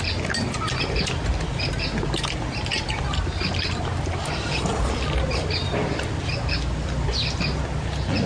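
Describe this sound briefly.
Small birds chirping again and again in the background, with a few sharp clicks of chopsticks against a ceramic bowl.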